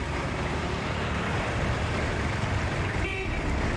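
Street traffic noise with vehicle engines running, and a car horn sounding briefly about three seconds in.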